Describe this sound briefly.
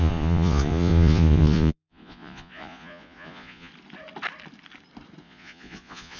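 Hooves of a draft horse clopping on a gravel road as it pulls a cart, an irregular run of knocks.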